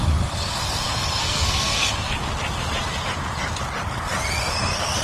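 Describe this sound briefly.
ARRMA Notorious RC truck's 1250 kV brushless motor, on a 4S battery, whining as it drives over grass, its pitch rising and falling as the throttle changes, over a steady low rumble.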